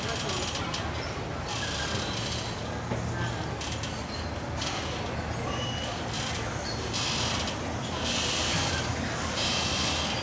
Phra Borom Maha Ratchawang, Phra Nakhon, Bangkok, Thailand - drone log 09/03/2013 b
Than Thien Pier
(zoom h2, build in mic)
9 March 2013, ~16:00